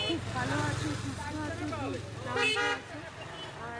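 A vehicle horn sounds one steady toot, about half a second long, a little past the middle, over a low street-traffic rumble.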